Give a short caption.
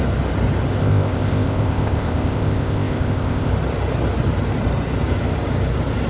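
A light single-engine propeller plane's engine and propeller run steadily, heard inside the cockpit with rushing air on the landing approach.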